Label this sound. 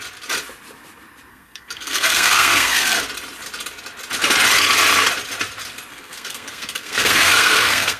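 quilting machine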